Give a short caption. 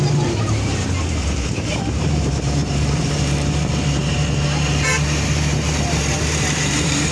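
Engine of the road vehicle carrying the camera, running loudly.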